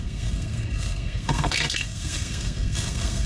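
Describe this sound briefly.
Wind rumbling on the microphone, with a plastic bag crinkling and rustling as it is handled.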